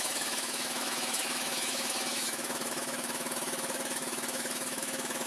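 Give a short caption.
Engine-driven circular sawmill running steadily as a long wooden plank is fed through its large blade, the saw ripping along the board.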